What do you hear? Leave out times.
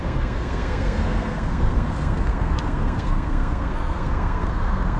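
Steady street traffic noise: cars running along the road.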